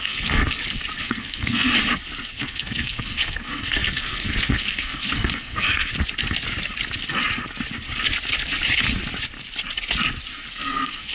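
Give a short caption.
Mountain bike clattering over rocks and dry leaves on a rough trail: a continuous run of irregular knocks, rattles and crunches, with louder jolts now and then, as heard from a camera carried on the bike or rider.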